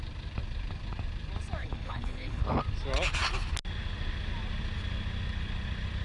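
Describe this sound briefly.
Vehicle engines idling with a steady low rumble, with people talking in the background.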